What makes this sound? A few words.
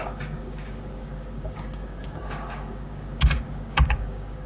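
computer mouse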